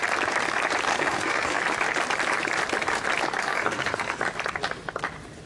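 Audience applauding, thinning out into a few scattered claps near the end.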